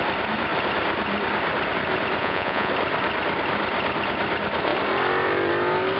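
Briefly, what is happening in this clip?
Yamaha T-Max maxi-scooter's parallel-twin engine running under way through traffic, its note rising and falling as it accelerates and eases off, under steady wind rush on a bike-mounted camera's microphone.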